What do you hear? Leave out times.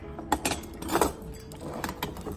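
Stainless steel cat-food bowls clinking and knocking on a wooden floor, with dry kibble rattling in them: a string of sharp irregular clinks.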